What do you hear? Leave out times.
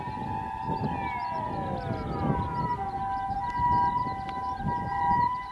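Japanese doctor car's emergency siren.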